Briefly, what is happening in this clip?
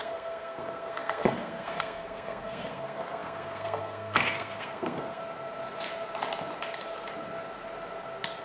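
Unboxing handling noise.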